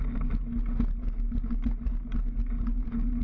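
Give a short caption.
Mountain bike ridden over a rough dirt and stone track, heard from a bike- or rider-mounted action camera: a loud steady rumble of wind and tyres, with frequent clicks and knocks as the bike rattles over stones.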